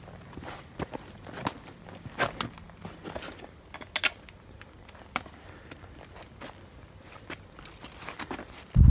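A hiker's footsteps on a rocky forest trail: faint, irregular crunches and taps. About half a second before the end, loud wind buffeting on the microphone starts suddenly.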